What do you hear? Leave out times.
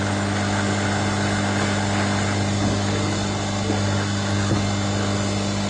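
Hot-air rework station blowing steadily, a constant airflow hiss with a strong hum, as it heats the digitizer FPC connector on an iPad mini logic board.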